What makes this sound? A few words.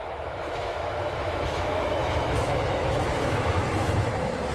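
diesel train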